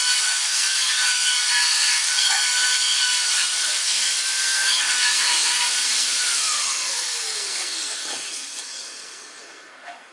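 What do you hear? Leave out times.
Wood lathe cutting a bamboo blank, the motor's whine wavering in pitch as the tool bites.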